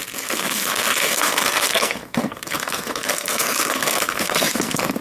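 Plastic toy packaging being handled and crinkled in the hands: a dense run of crackles, with a short pause a little after two seconds.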